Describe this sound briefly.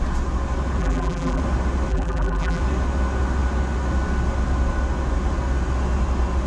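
Interior noise of a double-decker city bus on the move, heard from the upper deck: a steady low rumble of engine and road.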